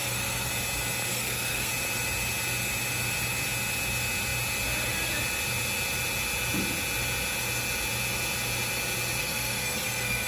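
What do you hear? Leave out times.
Breton NC300K26 CNC stone contouring machine running its spindle warm-up cycle: a steady mechanical hum with a high whine over it.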